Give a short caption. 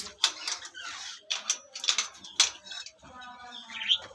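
Clicks, knocks and rattles of hands working at a wire-mesh aviary with a metal frame.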